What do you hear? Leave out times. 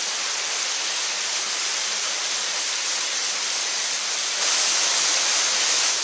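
Waterfall running full with snowmelt: a steady rush of falling water.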